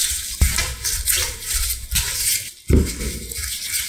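Wooden rolling pin rolling out pie dough on a silicone baking mat: repeated soft rubbing strokes, with two low thumps, the louder about three seconds in.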